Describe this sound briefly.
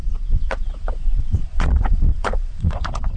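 Irregular sharp knocks and taps, about a dozen.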